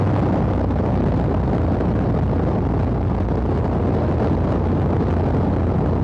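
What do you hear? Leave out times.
Steady, loud engine-and-propeller drone heard inside the cockpit of an L-19 Bird Dog tow plane in cruise, with a constant low hum under rushing wind noise.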